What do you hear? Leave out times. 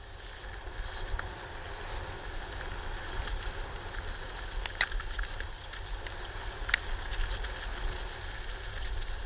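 Mountain bike descending a dirt trail at speed, heard on a bike-mounted camera: wind buffeting on the microphone over the rolling of the tyres and the rattle of the bike.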